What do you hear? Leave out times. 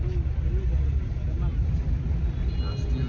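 Steady low rumble of a vehicle's engine and road noise heard from inside the cab while driving, with indistinct voices over it.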